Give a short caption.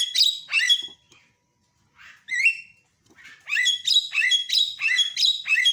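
Javan myna calling in bursts of rapid, harsh chattering notes with short pauses between them.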